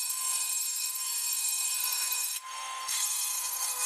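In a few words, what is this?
welder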